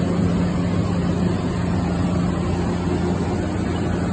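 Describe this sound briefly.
Haas VF-2SSYT CNC vertical mill running: a steady machine hum with a low, unchanging tone and no change in speed.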